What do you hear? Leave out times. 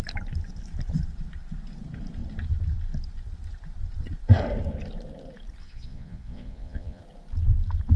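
Underwater ambience in shallow water: a muffled low rumble of moving water with scattered clicks and knocks.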